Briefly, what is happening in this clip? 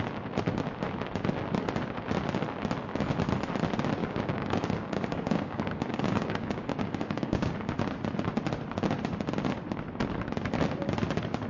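A large fireworks display: aerial shells bursting in rapid, overlapping booms under a continuous crackle, with no gaps.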